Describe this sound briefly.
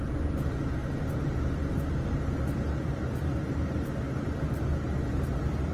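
Inside a moving city bus: steady engine and road rumble, deepest in the low end.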